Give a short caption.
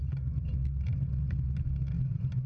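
Steady low road and wind rumble from travelling along a road, with scattered small clicks and rattles.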